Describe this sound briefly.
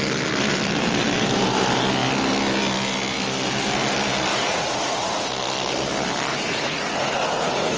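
A pack of alcohol-fuelled racing karts' engines running hard together, the pitch of several engines rising and falling in overlapping sweeps as they accelerate down the straights and back off through the turns.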